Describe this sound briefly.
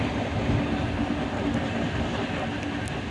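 Passenger train running at speed, heard from inside a coach at an open door: a steady rumble of wheels on the rails, with a faint low hum running under it.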